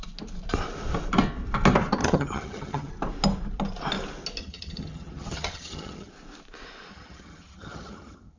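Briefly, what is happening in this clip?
A busy run of irregular metallic clicks, clanks and rattles as hand tools and a car's front CV axle are worked on and handled.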